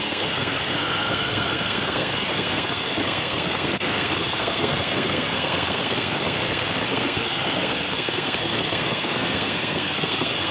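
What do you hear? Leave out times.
Industrial flatlock sewing machine with an edge cutter running steadily at full speed as it stitches a bottom hem on knit fabric: a continuous loud whirring machine drone.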